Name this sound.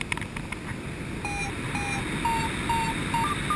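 variometer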